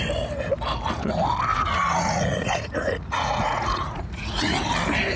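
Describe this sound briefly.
A man groaning and grunting with strain in drawn-out, wavering sounds.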